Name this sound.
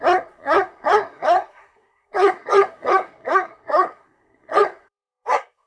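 dog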